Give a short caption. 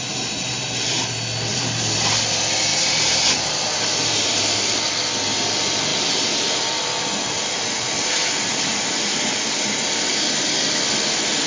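Electric drill boring anchor holes into the concrete shop floor, running continuously.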